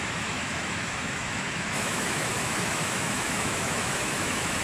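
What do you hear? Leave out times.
Heavy rain falling steadily in a downpour, an even hiss.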